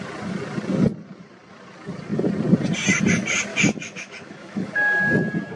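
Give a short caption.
Birds calling in three bursts of rapid chattering notes, with a short whistled tone between them, over indistinct low voices.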